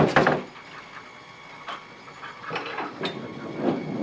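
Toy bowling pins and ball knocking and clattering: a quick cluster of knocks just after the start, then a few scattered lighter clicks.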